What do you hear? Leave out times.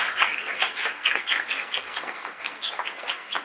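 Audience applauding.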